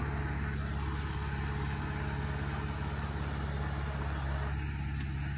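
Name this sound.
diesel engine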